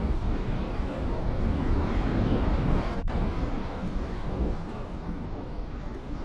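Heavy ocean surf breaking against rocky headland shores, a continuous deep rumble of crashing water with its loudest surge about halfway through. Wind buffets the microphone.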